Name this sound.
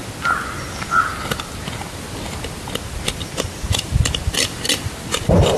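knife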